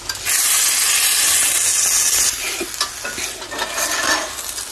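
A wet topping ladled onto a dosa on a hot tawa sizzles loudly for about two seconds, then cuts off suddenly, leaving a few light scrapes of the ladle spreading it.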